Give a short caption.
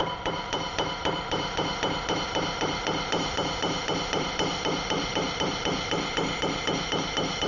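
A big hammer striking the steel back bite of a side-by-side shotgun's barrel lump held in a vise.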